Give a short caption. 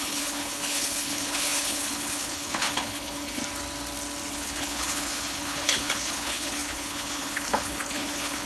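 Glass noodles, seafood and vegetables sizzling in a frying pan while being stir-fried, with a wooden spatula and chopsticks clicking against the pan a few times.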